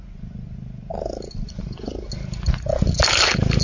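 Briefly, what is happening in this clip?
Domestic cat purring in slow, even cycles, with a few soft clicks.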